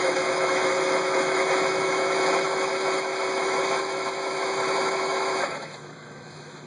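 Elna TSP 72C sewing machine running at a steady speed as it stitches one of its built-in zigzag embroidery patterns, with a steady motor hum, then stopping about five and a half seconds in.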